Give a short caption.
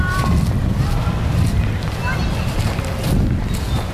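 Wind rumbling on the microphone and footsteps on grass while walking, with a few faint, short high-pitched calls in the background.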